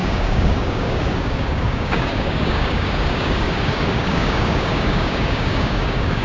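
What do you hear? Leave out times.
Steady wash of small waves breaking on a sandy beach, with wind rumbling on the microphone.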